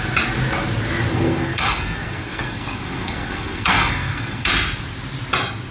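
Meat cleaver chopping goat leg on a wooden block: about five sharp chops, one every second or two.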